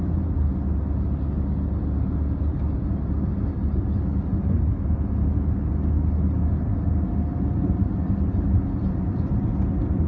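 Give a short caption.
Steady low rumble of car traffic on a road.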